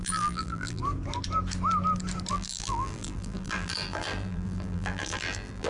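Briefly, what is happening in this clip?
Socket ratchet and steel hand tools clicking and clinking as a spark plug is loosened on a Kawasaki FR691V mower engine: scattered sharp metallic clicks.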